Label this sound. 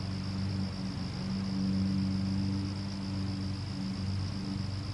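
lawn mower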